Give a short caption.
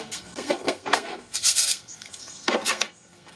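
Irregular knocks and taps on wood from hand woodworking.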